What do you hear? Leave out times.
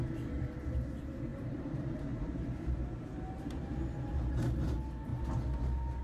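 Electric tram heard from the driver's cab.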